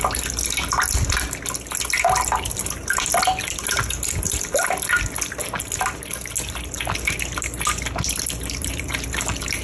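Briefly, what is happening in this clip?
Thin stream of water running from a sink faucet with irregular drips and splashes, as a domestic cat laps at the stream, giving a spray of small wet clicks.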